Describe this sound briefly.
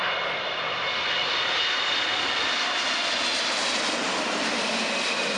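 Boeing 777-200ER's twin turbofan jet engines passing low overhead on landing approach: a loud, steady jet roar with high fan whine tones above it.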